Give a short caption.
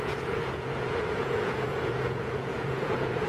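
MotivePower MP8AC-3 (MTA R-156) diesel-electric locomotive and its work train running past in a subway station, the diesel engine's drone over the noise of wheels on the rails.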